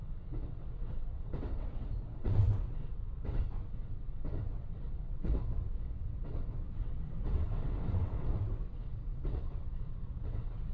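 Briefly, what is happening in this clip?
A JR West 223-series electric train running, heard from inside the carriage: a steady low rumble with irregular clicks and knocks of the wheels on the track.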